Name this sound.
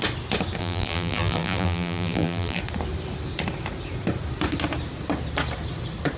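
moth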